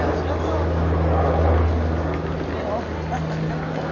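A steady low motor drone, like an engine running, under the voices of passers-by; the deepest part of the drone fades about three and a half seconds in.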